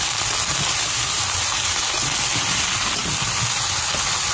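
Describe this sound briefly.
Mixed vegetables (drumsticks, yardlong beans, papaya, sweet potato, carrot) sizzling steadily as they fry in a metal wok, stirred with a spatula that clicks lightly against the pan a few times.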